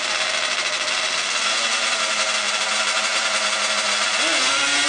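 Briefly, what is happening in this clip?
Drag-racing ATV engine running hard.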